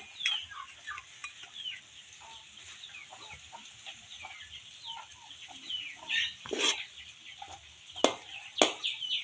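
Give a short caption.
Metal spatula scraping and clanking against a stainless steel wok as rice vermicelli and shrimp are stir-fried. The sharp knocks come irregularly, in clusters, over a steady hiss.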